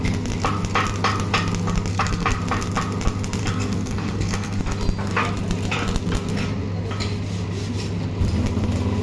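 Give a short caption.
Stick (arc) welding on steel box-section tubing: the arc crackles and sizzles with sharp pops, over a steady low hum.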